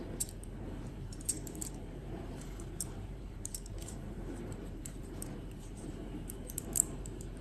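Small plastic clicks from a Tomica toy spider crane as its jointed outrigger legs and boom are folded and turned by hand: scattered light clicks, the loudest about six and a half seconds in.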